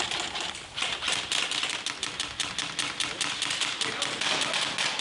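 Airsoft guns firing: a fast, uneven run of sharp clacking shots, several a second, as from more than one gun.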